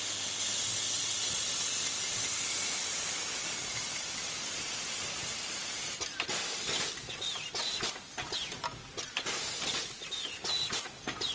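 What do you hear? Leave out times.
Hinge-production machinery running on a factory floor: a steady, loud hiss-like din.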